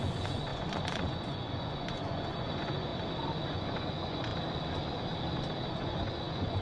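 Inside a police cruiser at well over 100 mph: a steady roar of road, tyre and wind noise with the engine underneath, and a steady high-pitched tone running through it.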